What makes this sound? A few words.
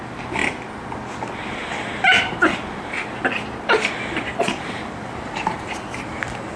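dog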